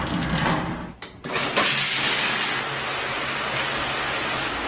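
Shower being turned on: a click about a second in, then about one and a half seconds in water bursts from the handheld shower head and sprays steadily onto the tile.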